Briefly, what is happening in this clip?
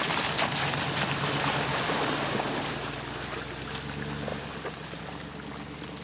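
Bentley Bentayga EWB creeping through a waterlogged, muddy track: a steady low engine hum under the slosh and splash of tyres through puddles and mud, with a couple of sharp knocks.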